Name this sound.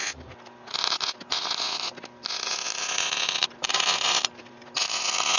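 welder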